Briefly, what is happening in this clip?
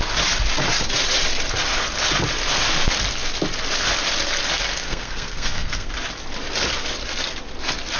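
Disposable plastic gloves crinkling as hands work cooked rice and spread it over a sheet of dried seaweed for gimbap, with a few light knocks.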